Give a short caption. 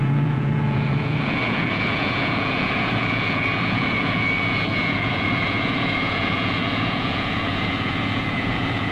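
Jet aircraft engines heard inside the cabin: a steady drone with a constant high whine.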